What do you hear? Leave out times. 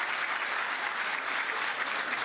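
Audience applauding steadily in a hall, a full round of clapping from many hands.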